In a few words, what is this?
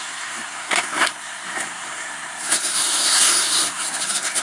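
drill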